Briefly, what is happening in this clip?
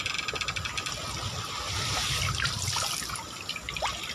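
Water pouring and dripping off a bamboo-framed lift net as it is hauled up out of a stream, with many small drips and splashes.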